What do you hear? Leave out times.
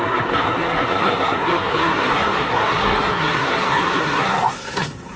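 A long, steady breath blown into a smouldering dry-grass tinder bundle to coax lit char cloth into flame.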